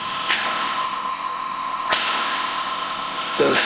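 Air-actuated three-jaw chuck on the workhead spindle of an Okamoto IGM-15NC CNC internal grinder cycling open and closed. There are three sharp clacks, about a second and a half apart, with compressed air hissing between them, over a steady machine whine.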